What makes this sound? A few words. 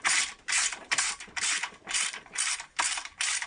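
ratchet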